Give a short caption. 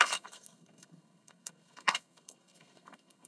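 Hand-assembly handling noises: scattered clicks, taps and rustles of small plastic, metal and wooden parts being fitted together.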